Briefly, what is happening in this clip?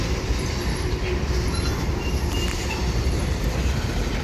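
CSX freight train's tank cars and covered hoppers rolling past on the rails: a steady low rumble of the wheels, broken by short, scattered high-pitched wheel squeals.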